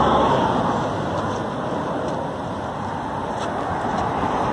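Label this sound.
outdoor ambience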